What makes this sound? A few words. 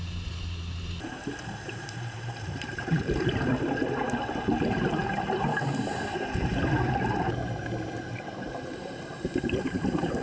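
scuba bubbles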